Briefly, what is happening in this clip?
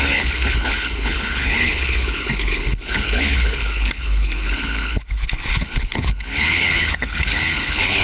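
Dirt bike engine revving up and down as it is ridden along a rough trail, heard close from a handlebar-mounted camera, over a heavy low rumble.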